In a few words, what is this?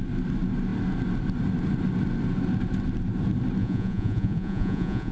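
car engine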